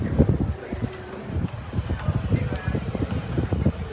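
Wind buffeting the camera's microphone: a rough, gusting low rumble that rises and falls unevenly.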